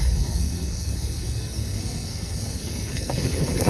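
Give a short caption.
Outdoor ambience: a steady low rumble, like wind on a phone microphone, with scattered faint clicks and handling noise and a faint voice now and then.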